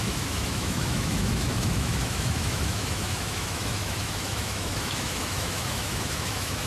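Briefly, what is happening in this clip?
Heavy rain pouring steadily in a thunderstorm.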